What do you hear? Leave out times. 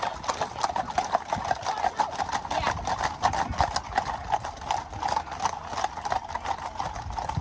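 Hooves of many horses clip-clopping on a wet tarmac road as a group of ridden horses trots past: a dense, continuous run of overlapping hoofbeats.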